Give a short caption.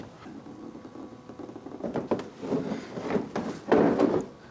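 Large 3D-printed plastic wing being handled and set onto a car's rear bumper: scattered knocks, scrapes and rustles of plastic against bodywork.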